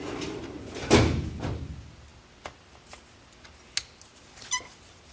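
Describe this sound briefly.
Edelbrock 1406 carburetor body being shifted and worked on a metal bench top.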